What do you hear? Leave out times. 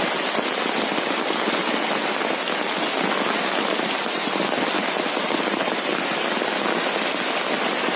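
Heavy rain falling steadily on banana leaves, grass and wet muddy ground, as an even, dense hiss.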